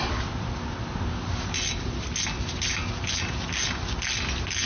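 Quarter-inch drive ratchet clicking in short bursts, about two strokes a second from about two seconds in, as it is swung back and forth to back out the brake rotor's hex retaining screw.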